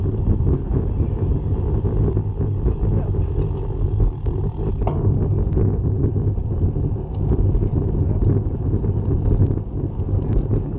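Wind buffeting the microphone of a camera on a moving bicycle, mixed with the rumble of tyres rolling over grooved concrete. The sound is a steady, low rush.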